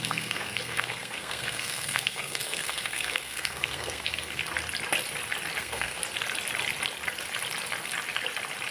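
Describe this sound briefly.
Corn ribs (quartered sweet corn cobs) frying in hot oil in a non-stick pan: a steady, dense sizzle with scattered small crackles. A few clicks come from a metal spatula turning the pieces. The corn was dried after washing, so it sizzles without popping or spattering.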